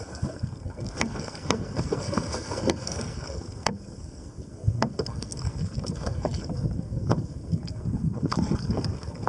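Wind buffeting the microphone over water lapping against a kayak, with sharp irregular clicks every second or two.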